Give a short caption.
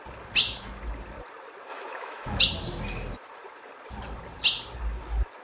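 Female ultramarine grosbeak (azulão) calling.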